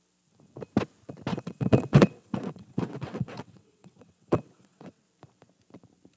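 Knocks, taps and clatter of objects being handled on a wooden pulpit top, close to the pulpit microphone. A quick cluster of knocks comes in the first few seconds, then one louder knock about four and a half seconds in, then a few faint ticks.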